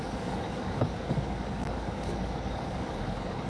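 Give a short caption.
Steady engine and road rumble heard from inside a car driving slowly.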